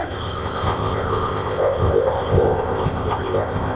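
Brass harness bells on a pair of draught horses jingling as the horses pull a wagon along the street.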